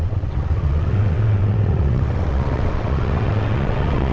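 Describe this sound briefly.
Steady low rumble of road and wind noise from a moving bicycle.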